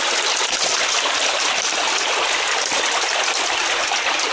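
A small forest stream trickling over stones, a steady rush of running water, with a few footsteps on the stony bank.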